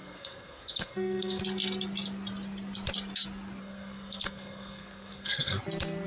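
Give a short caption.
Scattered clicks of a computer mouse and keyboard: about a dozen sharp single clicks, some in quick runs, over a faint steady low hum.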